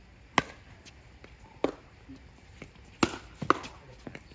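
Pickleball rally: paddles striking the plastic ball with sharp pocks. There are five loud hits at uneven intervals, two in quick succession a little past halfway, with fainter taps between.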